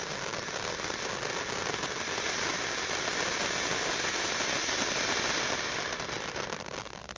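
Ground fountain firework spraying sparks with a steady hissing crackle that swells slightly midway, then dies away with a few sputtering crackles near the end as it burns out.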